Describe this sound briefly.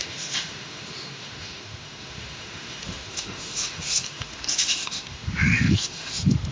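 Birds calling now and then.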